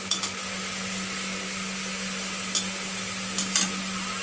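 Shredded potato deep-frying in hot oil in an iron kadhai, a steady sizzle, with a perforated metal skimmer clinking and scraping against the pan several times. A steady low hum runs underneath.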